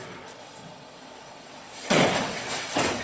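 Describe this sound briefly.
Clanks, clicks and knocks of metal valve fittings and hose couplings being handled while a beer transfer hose is hooked up to the vat outlets in a tiled cellar.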